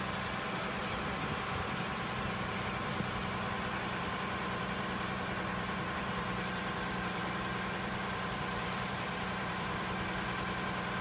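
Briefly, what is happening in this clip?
Fire engine's engine and fire pump running steadily under load at pumping speed, pushing water through about 165 feet of inch-and-a-half hose to an Akron assault nozzle at roughly 175 psi discharge pressure. A constant drone with a steady hum, unchanging throughout.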